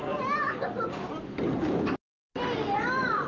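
Background chatter of several voices, among them children's, with no clear words. The sound drops out completely for a moment about three quarters of the way through, at an edit.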